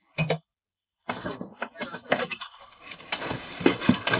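Rustling and knocking of a cardboard box and paper as a manual is pulled out of it, starting about a second in and going on irregularly with many small clicks.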